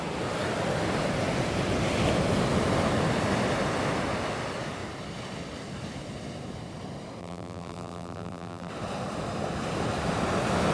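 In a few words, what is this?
ocean waves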